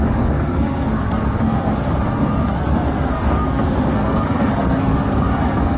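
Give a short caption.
Komatsu PC200LC-8 excavator's six-cylinder diesel engine running steadily as the upper structure swings round.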